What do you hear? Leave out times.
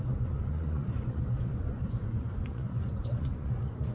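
Steady low rumble with a droning engine note from a large car ferry's engines as it passes.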